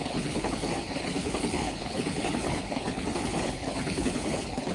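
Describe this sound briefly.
Container freight train hauled by an EF210 electric locomotive passing close by, its wheels clattering rhythmically over rail joints and turnouts.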